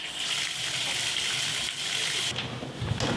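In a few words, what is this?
bathtub faucet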